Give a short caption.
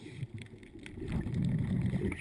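Scuba diver breathing through a regulator underwater.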